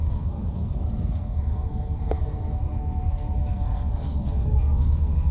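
A vehicle running, heard from inside: a steady low rumble with a faint whine above it, and one sharp click about two seconds in.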